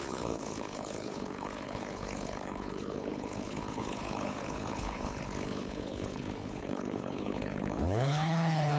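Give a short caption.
Two-stroke Stihl chainsaw idling between bursts of high revving while cutting up a coconut palm trunk.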